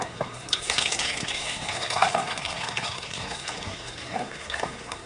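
Hot instant tea poured from a glass measuring cup into a metal canteen cup, after a light knock at the start; the pour splashes into the cup for about four seconds, tapering off and stopping about five seconds in.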